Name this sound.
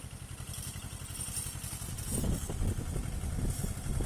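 tractor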